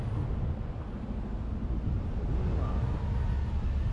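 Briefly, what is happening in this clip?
Steady low rumble of a moving vehicle, with a faint thin whine that comes and goes.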